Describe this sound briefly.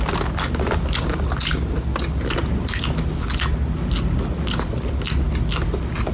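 Close-miked chewing and biting of crunchy fried pork chop and vegetables.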